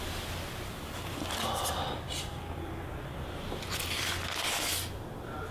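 Sheets of paper rustling and being handled in a few short bursts, the loudest about four seconds in, over a steady low room hum.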